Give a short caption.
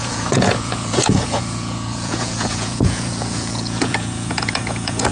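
Pneumatic nail gun firing single nails into a treated-lumber fence board.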